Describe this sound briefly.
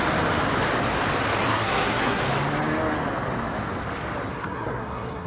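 Bus wading through deep floodwater, its wheels churning up a loud rushing splash of water over the engine's run.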